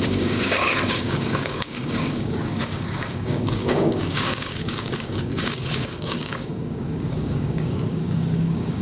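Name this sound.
sponge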